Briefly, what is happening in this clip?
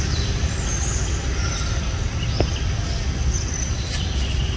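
Outdoor ambience: a steady low rumble with many short bird chirps scattered through it and a few sharp clicks.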